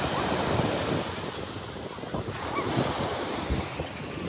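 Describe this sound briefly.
Sea surf breaking and washing up the beach in a steady rush.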